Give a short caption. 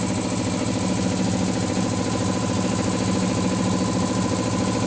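Blackridge 2.5 HP belt-drive twin-piston air compressor running steadily on its first charge-up: the electric motor drives the pump through the belt as the tank fills and pressure climbs. The running is very consistent, with no change in pitch or level.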